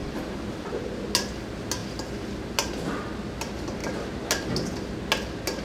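Roasted onions and squash tossed with dressing in a stainless steel mixing bowl shaken by hand: a sharp tick about every half second, over a steady low hum.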